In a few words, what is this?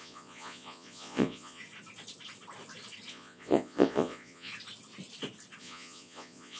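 water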